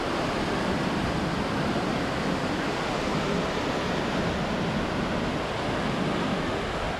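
Loud, steady rush of a large waterfall heard from close to its brink, where the water plunges over the edge.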